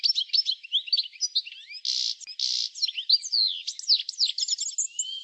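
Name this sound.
songbird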